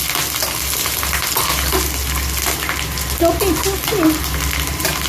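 Chopped ginger and garlic frying in hot oil in a metal kadai, sizzling steadily while a spoon stirs them, with many short irregular clicks and scrapes of the spoon against the pan.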